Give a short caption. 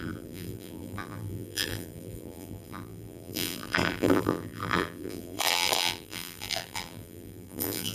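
Metal spoon clinking against a ceramic teacup and saucer in scattered, separate knocks.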